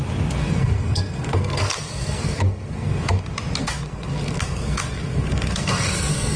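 Electric hand mixer running steadily with its beaters in a glass bowl of brownie batter, with scattered sharp clicks over the hum. The batter is being beaten until it turns pale, before the eggs go in.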